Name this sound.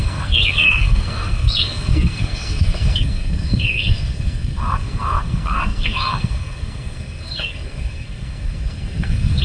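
bird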